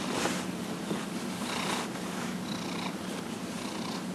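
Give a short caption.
A 15-year-old domestic cat purring steadily and continuously while being massaged on a lap.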